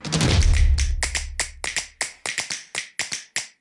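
A quick series of sharp taps or clicks, about four or five a second, with a deep low boom under the first two seconds.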